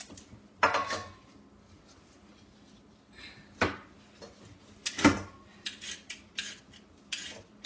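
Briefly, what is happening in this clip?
A carrot being peeled over a metal bowl.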